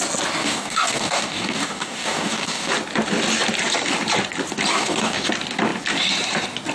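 A cardboard toy box and loose plastic pieces being handled: irregular rustling and crinkling with many small clicks and knocks.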